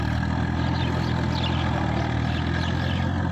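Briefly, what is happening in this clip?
Tractor diesel engine running steadily under load while pulling a tillage implement through a flooded paddy field.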